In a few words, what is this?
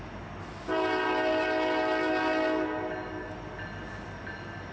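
train horn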